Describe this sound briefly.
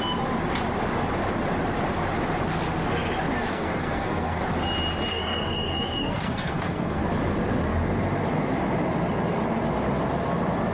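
Volvo B10M Mk2 bus heard from inside the cabin.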